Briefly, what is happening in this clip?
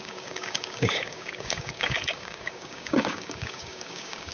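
Hands digging and breaking into cracked, drying mud with wet mud beneath: scattered short crunches and wet squelches.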